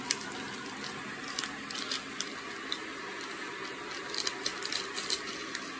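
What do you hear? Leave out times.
Scattered small wet clicks and crackles of a mouth working on Warheads sour popping candy, over the steady hum of a room fan.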